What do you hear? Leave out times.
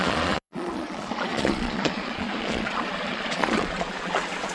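A small rocky stream rushing and splashing over stones and little cascades, a steady rush of water.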